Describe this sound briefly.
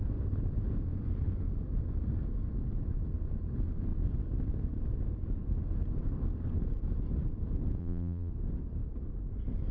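A BMW R1200GS motorcycle's flat-twin engine runs at road speed, mixed with wind rushing past the bike-mounted camera, as a steady low rumble.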